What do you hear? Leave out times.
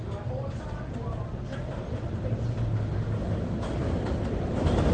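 Subway train arriving at an elevated station.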